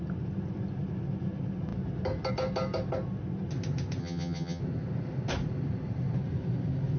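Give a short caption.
Kitchen handling sounds over a steady low hum.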